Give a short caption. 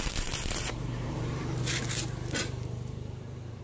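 Stick (arc) welding on galvanized square steel tube.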